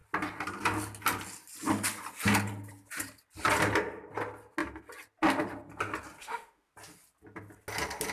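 A toilet cistern being handled and turned over: a run of short rubbing and knocking sounds, about a dozen in all.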